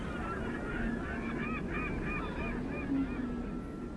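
A flock of birds calling, many short arched cries overlapping, thickest in the middle and thinning toward the end, over a steady low rushing background.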